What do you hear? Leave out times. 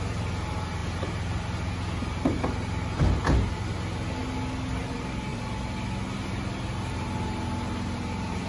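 A 2006 Ford Focus's four-cylinder engine idling steadily.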